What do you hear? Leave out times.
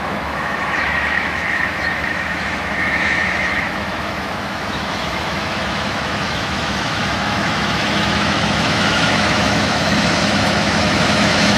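Freight train approaching.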